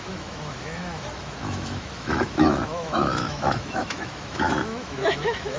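A caged animal giving a run of short, loud cries with wavering pitch, starting about one and a half seconds in and ending shortly before the end.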